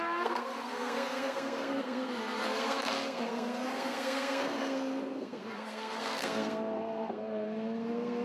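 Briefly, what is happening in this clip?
Touring race cars running at racing speed, their engines revving up and down through the gears in several short shots, with the sound changing abruptly between them.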